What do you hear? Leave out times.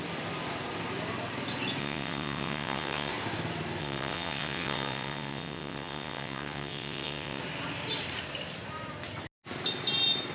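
Busy street traffic of motorbikes and cars: engines running steadily, with short horn beeps several times and people's voices nearby.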